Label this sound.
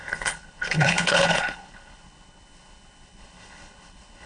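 coins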